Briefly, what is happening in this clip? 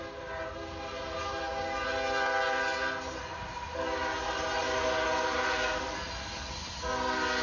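Lead locomotive's multi-chime air horn on a Union Pacific freight train, a GE AC45CCTE GEVO, sounding a string of long blasts with a few short ones between, the pattern blown for grade crossings. The train's steady low rumble runs underneath.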